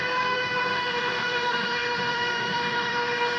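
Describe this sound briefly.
A single steady pitched drone held unchanged within a metalcore track's intro.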